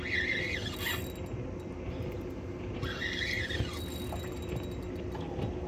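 Shimano front-drag spinning reel's drag squealing in two short bursts as a hooked fish pulls line off against the bent rod, the sound the angler calls "música shimanesca".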